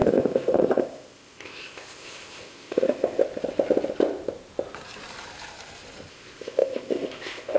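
A hacksaw blade scraping wet, primed firework stars off a board into a pan: three rough, scratchy scraping passes, each a second or two long, with short pauses between them.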